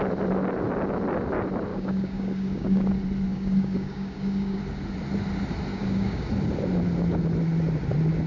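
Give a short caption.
Jet ski engine running out on the water, a steady drone whose pitch rises and falls as it speeds up and eases off.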